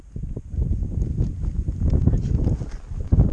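Wind buffeting the microphone: an uneven low rumble that swells and drops, with scattered light knocks and rustles.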